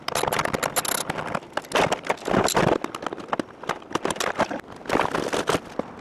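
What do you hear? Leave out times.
Hands pulling out a car's trunk trim, carpet and audio wiring: irregular scraping, rustling and crackling with many small clicks and knocks of plastic and cable being handled.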